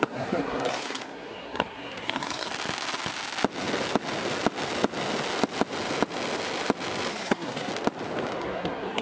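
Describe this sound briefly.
A 100-shot, 0.8-inch firework cake (battery) firing in rapid succession.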